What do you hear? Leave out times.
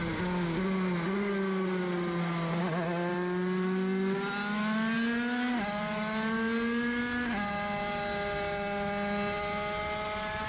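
Derbi 50cc two-stroke race engine with a Bidalot cylinder, heard from onboard at full throttle.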